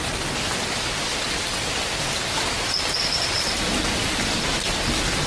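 Rain falling steadily, with scattered sharp drop clicks and a short high chirp a little past the middle.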